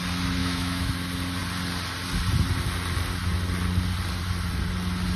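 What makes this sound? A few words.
cricket bat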